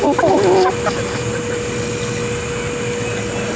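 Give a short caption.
Plymouth Rock and Hamburg hens clucking as they forage.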